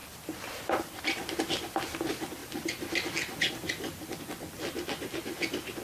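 Oil pastel being rubbed and scraped over paper in quick, repeated strokes, with a sharp click about a second in and another at two seconds.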